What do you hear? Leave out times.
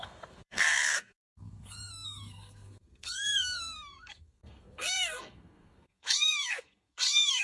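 A white kitten meowing.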